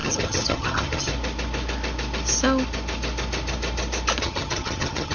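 Computerized embroidery machine stitching out a design, its needle going in a rapid, even rhythm of several strokes a second.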